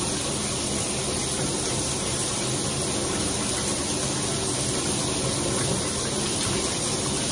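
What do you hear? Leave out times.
Shower running: a steady stream of water spraying and splashing in a tiled shower.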